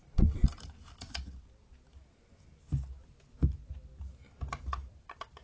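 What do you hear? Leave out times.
Scattered hard plastic clicks and taps from a toy Poké Ball's shell and inner stand being handled.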